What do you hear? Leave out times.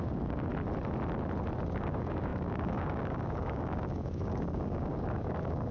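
Kawasaki Vulcan 900 V-twin motorcycle engine running steadily on the move, mixed with heavy wind buffeting on the helmet- or bike-mounted camera microphone.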